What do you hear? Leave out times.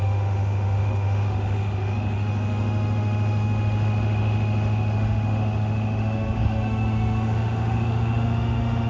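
Pro street diesel pickup truck's engine holding a steady high idle while hooked to the pulling sled.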